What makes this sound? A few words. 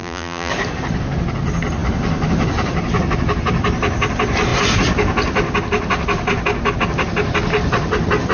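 dog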